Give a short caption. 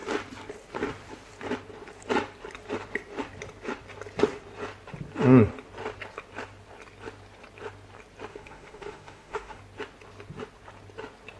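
A person chewing a crisp buttered black pepper cracker: faint, irregular crunches and mouth clicks.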